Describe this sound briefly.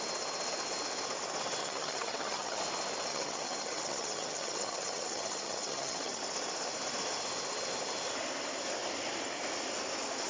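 Turbine helicopter running on the ground with its rotor turning: a steady loud mix of rotor and engine noise with a thin high-pitched turbine whine over it.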